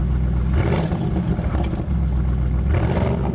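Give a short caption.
Audi RS6 C8 twin-turbo V8 revved repeatedly while stationary.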